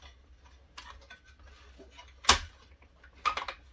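Metal bushings clicking and knocking against the robot torso's metal side plates as they are forced by hand into their holes: a few scattered clicks, the sharpest about two and a half seconds in, then a quick run of clicks about a second later.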